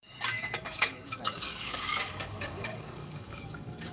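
Debris being cleared from the ground: hard scraps clinking and scraping together, with a sharp clatter about a second in and lighter scratchy scraping after.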